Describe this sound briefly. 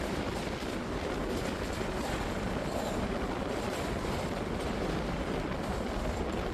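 A moving train's wheels clicking over rail joints over a steady rumble.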